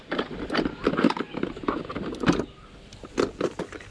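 Hand tools clinking and clattering in a tool tray as someone rummages through them for a screwdriver: a quick run of short knocks and clicks that thins out after about two and a half seconds, with a few more clicks near the end.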